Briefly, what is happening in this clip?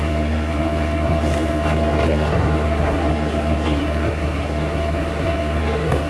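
A steady low mechanical hum, like an idling engine or motor, with a few faint clicks and knocks scattered through it.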